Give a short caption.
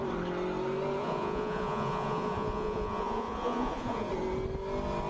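Classic Mini's four-cylinder engine running hard, heard from inside the cabin.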